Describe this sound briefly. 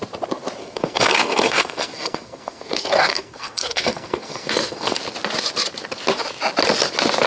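Cardboard and plastic packaging of a Funko vinyl figure box rustling and crinkling as it is opened by hand, with many irregular clicks and taps.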